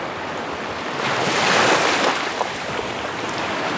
Pass. du Tertre Mignon, Dinard, France - vagues proches et mer calme
ambiance de mer avec les vagues légères prises très proches sur la plage calme.
31 July 2021, 21:32